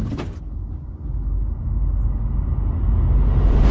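Deep rumble inside the pontoon boat's cabin as it moves through ice, muffled at first and swelling louder and brighter over about three seconds before it cuts off suddenly.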